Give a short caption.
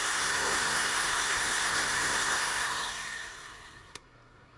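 Electric drill motor spinning a small gun screw clamped in its chuck, running steadily with a rhythmic pulsing over its whine.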